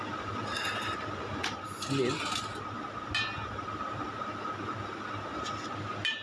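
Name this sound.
background hum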